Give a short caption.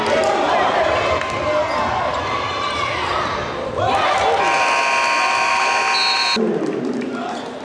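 Basketball game in a large gym: a ball dribbling and bouncing on the hardwood under players' and spectators' voices.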